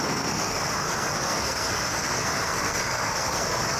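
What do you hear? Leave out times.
Jet airliner engines running loudly across several spliced shots, the sound changing abruptly at each cut: a four-engined Boeing 747 freighter on its landing roll, a three-engined McDonnell Douglas MD-11 climbing after takeoff, and a Boeing 747 on approach.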